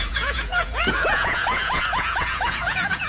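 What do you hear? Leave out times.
Rapid, high-pitched laughter: quick short bursts of giggling one after another.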